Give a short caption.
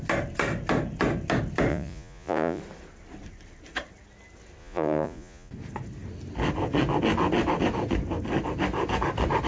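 Hand file rasping along a wooden hatchet handle to shape it, in runs of steady strokes.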